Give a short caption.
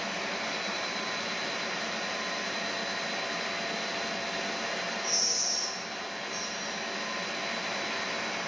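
Machinery of a PVC pipe extrusion line running: a steady mechanical hum and hiss with several constant tones.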